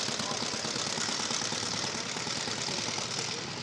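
Single-cylinder engine of a 1912 Rudge 500cc veteran motorcycle running as it rides past, a rapid, even stream of exhaust beats.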